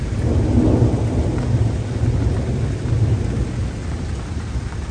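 Rolling thunder rumbling low, swelling to its loudest about a second in and trailing off over the next few seconds.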